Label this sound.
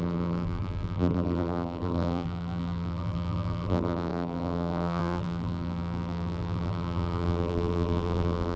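motorcycle engine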